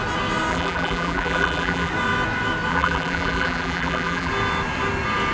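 Many car horns honking at once in celebration, long overlapping held tones of different pitches that start and stop over a steady din of traffic.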